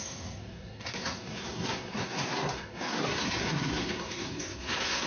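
Uncooked rice being scooped from a plastic sack with a small steel cup and poured into a steel bowl: several separate grainy pours, with the plastic sack rustling.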